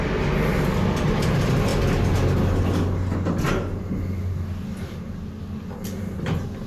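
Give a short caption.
Circa-1980 hydraulic elevator in operation.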